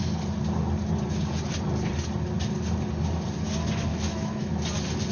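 Inside a moving BKM-321 trolleybus: the steady low rumble of the ride, with frequent light rattles from the body and fittings.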